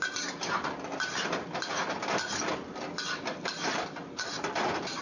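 A metal ladle and wok spatula scraping and clinking against a wok in repeated, irregular strokes. They are stirring the sauce as a cornstarch slurry thickens it.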